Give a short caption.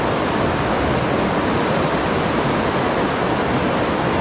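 Fast mountain river rushing through a narrow rock gorge: a steady, even noise of churning white water.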